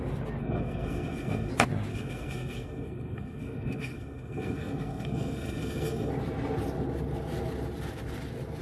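Gloved hands working at a car battery's positive terminal, lifting its plastic cover and wiping the clamp with paper towel, giving soft handling noise with one sharp click about two seconds in, over a steady low rumble.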